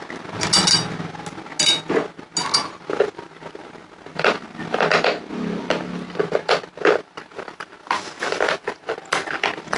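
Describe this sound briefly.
Close-miked crunching and chewing of hardened homemade clay and chalk lollipop pieces: many irregular sharp crunches and crackles, bite after bite.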